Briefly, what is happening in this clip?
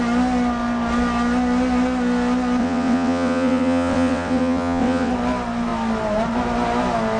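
N2000-class touring car engine heard from inside the cockpit on a race lap.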